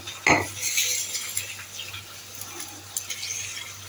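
Glassware clinking: a drinking glass knocks against glass jars, with a light click at the start and a sharp ringing clink about half a second in, then faint handling sounds.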